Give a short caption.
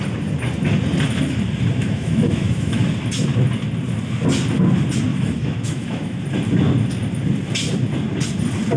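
ED4M electric commuter train in motion, heard from inside the carriage: a steady low running noise from wheels on rails, broken by irregular knocks and rattles.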